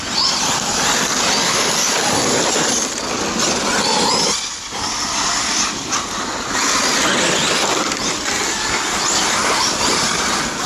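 Large brushless electric RC trucks driving on a forest trail: motor whine rising and falling with the throttle over a steady noise of tyres churning dirt. The noise drops briefly about four and a half seconds in.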